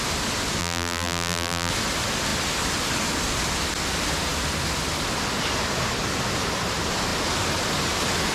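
Waterfall and fast-flowing stream cascading over rocks: a steady, loud rush of falling water with no let-up.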